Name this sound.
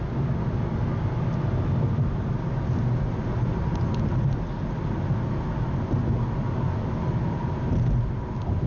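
car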